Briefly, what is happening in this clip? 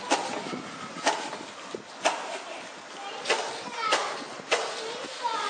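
Hand lever blade cutter chopping bundles of paper firecracker tubes.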